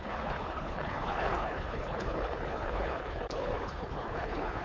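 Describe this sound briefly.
Airbus A320-214's CFM56 turbofan engines on final approach at low approach thrust: a steady rushing jet drone.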